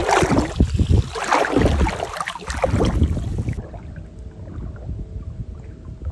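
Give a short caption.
Legs wading through shallow seawater, the water sloshing and splashing around them in irregular surges with each stride.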